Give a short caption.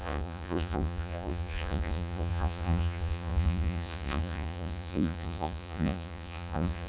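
Wind buffeting the microphone and water slapping against a small outrigger fishing boat on choppy water, with scattered light clicks and knocks.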